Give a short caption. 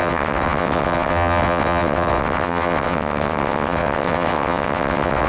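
Distant DD51 diesel-hydraulic locomotive hauling a passenger train: a steady rumble of engine and rolling stock.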